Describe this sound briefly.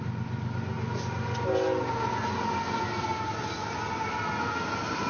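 GE diesel locomotives approaching under power with the horn sounding.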